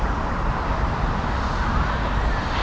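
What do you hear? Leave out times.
Steady road traffic noise with a low rumble throughout.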